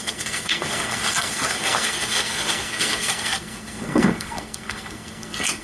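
Close-miked chewing of crispy fried chicken, a dense run of wet crunches for about three seconds. After it come a dull knock and then a single sharp click near the end, as a foam cup with a plastic fork in it is picked up.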